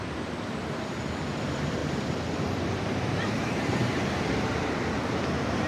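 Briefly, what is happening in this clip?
Road traffic at a city intersection: a steady rumble of cars idling and pulling through, growing a little louder.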